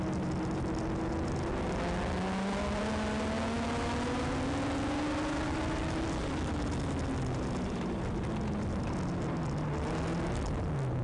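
Legend car's four-cylinder Yamaha motorcycle engine at racing speed. A brief drop in pitch about a second in, then the pitch climbs for several seconds as the car accelerates, then falls steadily as the driver lifts, with a short jump near the end.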